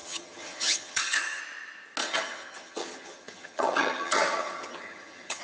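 Metal handling sounds at a bench vise: a sharp clink about half a second in, then scattered knocks and short scrapes as the steel hammer head in the copper-padded jaws and a wrench are handled.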